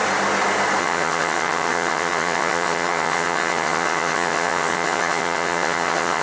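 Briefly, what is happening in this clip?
Aquarium air pump and sponge filter running: a steady rushing hiss of air and bubbles with a low, even hum.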